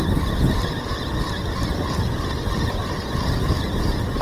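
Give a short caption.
Wind buffeting the microphone in a steady low rumble, over the sound of a spinning fishing reel being wound in.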